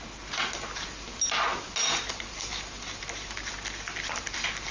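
Small steel fittings of a wooden band saw guide block (barrel bolt, washers, nut) clicking and clinking as the block is handled and taken apart. The loudest is a sharp metallic clink about two seconds in that rings briefly.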